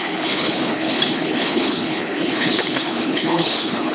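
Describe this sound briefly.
Kitchen utensils clinking and scraping against a steel bowl and plate over a steady ventilation hum.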